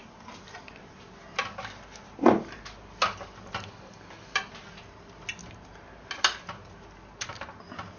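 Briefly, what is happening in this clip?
Fork and spatula clinking and scraping against a stainless steel roasting pan as the ribs in it are turned over.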